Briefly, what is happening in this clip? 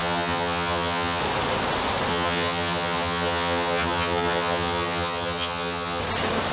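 Steady buzzing of a mass of honeybees over an opened hive.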